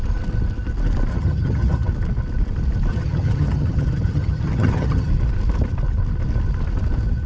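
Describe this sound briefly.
Mountain bike descending a rough dirt trail: steady wind rumble on a handlebar-mounted camera's microphone, with the bike's frame and parts knocking and rattling over bumps and rocks.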